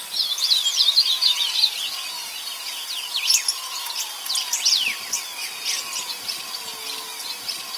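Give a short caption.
Several songbirds calling and singing at once: many quick high chirps and short trills overlapping.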